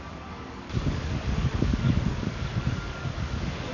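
Wind buffeting the microphone: an uneven, gusting low rumble that comes in about a second in, after a quieter stretch of steady outdoor hiss.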